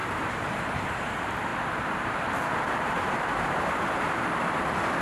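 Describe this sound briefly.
Train running on the rails.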